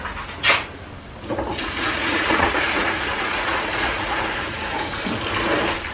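A sharp click, then water rushing steadily for about five seconds before it stops.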